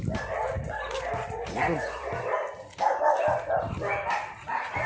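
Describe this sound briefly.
A young pit bull–type dog barking and whining over and over in short calls.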